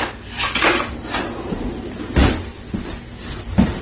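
Kitchen utensils and cookware knocking and clattering: about four sharp knocks, the loudest a little past the middle.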